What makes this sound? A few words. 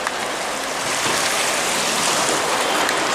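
water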